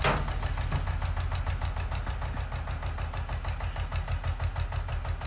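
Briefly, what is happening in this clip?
Eicher tractor's diesel engine running hard under load as it strains to pull a soil-laden trolley that is stuck, a steady low rumble.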